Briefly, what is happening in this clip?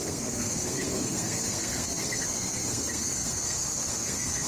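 Steady low rumble of street traffic heard through a window screen, with a continuous high-pitched buzz above it.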